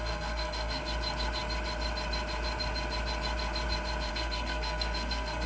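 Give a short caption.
Vertical milling machine's end mill cutting a Mold-Star 90 offset valve seat on a rotary table: a steady whine with a fast, even rattle through it. The rattle is the interrupted cut, the cutter's teeth striking the seat because it is thicker on one side than the other.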